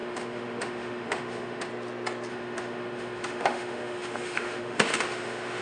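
Light, irregular clicks and taps from locking pliers and vinyl headliner material being handled against the steel windscreen frame of a classic Mini, with a sharper knock about five seconds in. A steady electrical hum underlies it.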